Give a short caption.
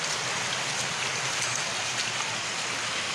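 Steady rushing of stream water pouring over rocks, an even hiss with no break.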